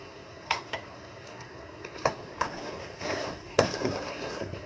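Metal spoon clinking and scraping against a stainless steel pot while stirring chicken karahi masala in oil: a few sharp clinks, the loudest about four seconds in, with frying sizzle building from about three seconds in.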